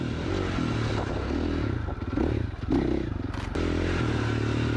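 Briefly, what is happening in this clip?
Husqvarna FX 450 dirt bike's single-cylinder four-stroke engine running under load on a trail ride, its revs rising and falling again and again as the throttle is worked.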